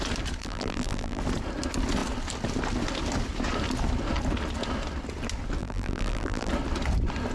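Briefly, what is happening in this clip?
Mountain bike rolling over a dirt and rock trail: tyres crunching, with the frame and chain rattling and knocking over bumps and wind rumbling on the microphone.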